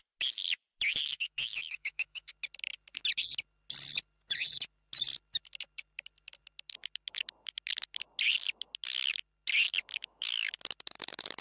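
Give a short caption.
Swiftlet lure call: dense, rapid twittering and chirping of edible-nest swiftlets, an edited calling track made to draw swiftlets into a swiftlet house. It is full of abrupt cut-outs that chop the chirping into short stuttering bursts.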